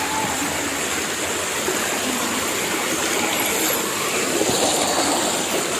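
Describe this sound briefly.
A rocky mountain stream running steadily over boulders, an even rush and trickle of water, with faint voices now and then.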